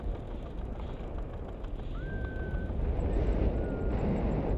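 Wind buffeting an action camera's microphone during a tandem paraglider flight: a heavy, steady low rumble that grows louder in a stronger gust in the second half. Two brief high, steady tones sound in the middle.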